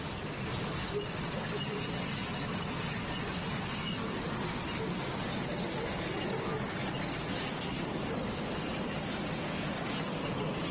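Ear-corn elevator running: its chain and flights rattle and clatter steadily as they carry ears of corn up and drop them down the spout into the crib.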